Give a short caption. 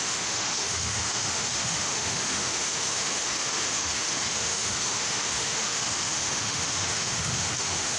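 Heavy rain pouring steadily.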